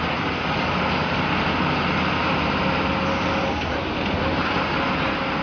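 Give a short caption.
Ashok Leyland MSRTC bus's diesel engine heard from inside the cabin, pulling along the highway.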